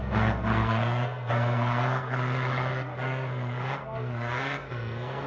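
Off-road 4x4's engine revving hard, its pitch rising and falling in pulses, with bursts of noise from the tyres churning through snow and mud as it climbs.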